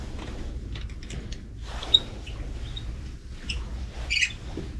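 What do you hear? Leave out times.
Small metal clicks and taps as a part is handled and fitted into a steel three-jaw chuck.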